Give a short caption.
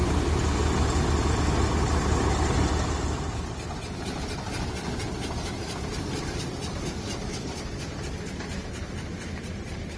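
Swaraj 735 FE tractor's three-cylinder diesel engine running steadily with a dense low hum, hitched to a threshing machine.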